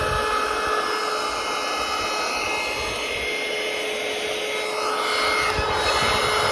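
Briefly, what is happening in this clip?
A small electric motor runs steadily, a high whine over rushing air, from a handheld vacuum cleaner.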